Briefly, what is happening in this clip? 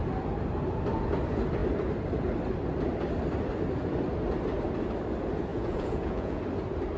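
SEPTA Market-Frankford Line subway train (M-4 cars) pulling out of the station.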